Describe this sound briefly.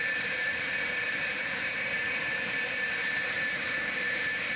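F-4F Phantom's General Electric J79 turbojets idling on the ground: a steady jet roar with a high, unchanging whine.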